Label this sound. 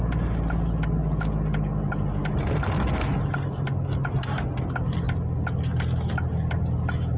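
car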